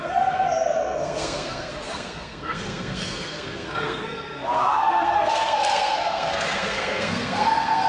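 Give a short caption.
Players shouting and cheering in an echoing indoor arena, with sticks and the ball knocking on the floor.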